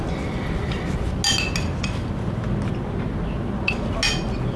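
Spoon clinking against a porcelain bowl while eating: three quick light clinks about one and a half seconds in, then two more around four seconds, over quiet room tone.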